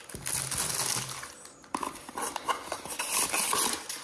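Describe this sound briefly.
Irregular rustling, crinkling and tearing of packaging being handled, with sharp clicks in between.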